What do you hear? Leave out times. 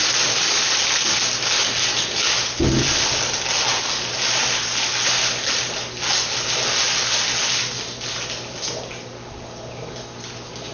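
Plastic bag or packaging crinkling and rustling as it is handled.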